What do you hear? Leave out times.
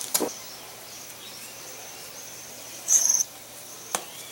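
Hand-forged leaf-spring steel garden trowel digging and scooping potting soil in a plastic planter: a series of short scrapes and rustles with pauses between them.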